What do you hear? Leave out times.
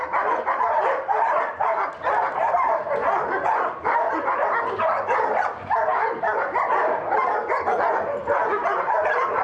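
Dogs barking and yipping continuously in a dense, overlapping chorus.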